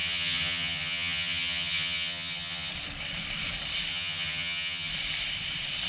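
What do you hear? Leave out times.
Steady wind rushing over a skydiver's head-mounted camera under an open parachute canopy.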